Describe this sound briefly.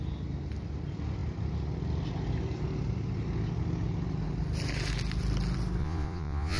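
Old wheel loader's engine running steadily with a low rumble.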